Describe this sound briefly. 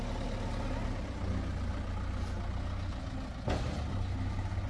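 Heavy diesel machinery running, a backhoe loader and tractors, the engine note rising and easing with load.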